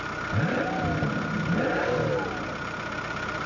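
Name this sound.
truck engine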